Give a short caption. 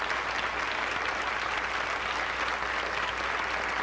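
Large audience applauding steadily.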